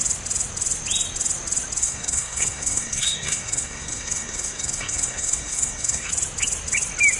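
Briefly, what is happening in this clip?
Insects trilling in a steady, high-pitched, rapidly pulsing chorus, with birds giving about a dozen short, falling chirps scattered through it: a quiet bush soundscape.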